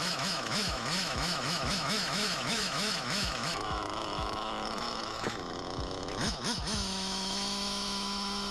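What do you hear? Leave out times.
Small HOBBYTECH B213 nitro engine running in an RC buggy.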